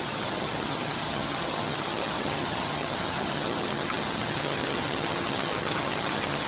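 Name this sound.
creek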